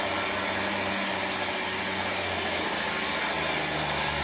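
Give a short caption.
Diesel engine of a heavily loaded three-axle Hino log truck pulling up a dirt road and passing close.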